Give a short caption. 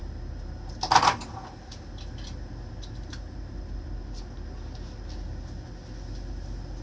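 Steady low rumble aboard a tanker under way at sea, with a few sharp knocks and clicks on top.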